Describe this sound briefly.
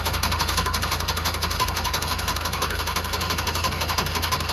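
Tractor-driven walnut tree shaker working: a fast, continuous mechanical clatter as the machine shakes the tree through its steel cable, over the steady run of the tractor engine.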